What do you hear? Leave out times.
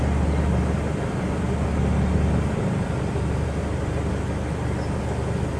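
Outdoor ambience: a steady low engine-like rumble, like road traffic.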